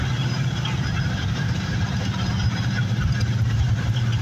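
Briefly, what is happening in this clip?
Engine and road noise of a moving vehicle heard from inside its cabin: a steady low drone that does not rise or fall.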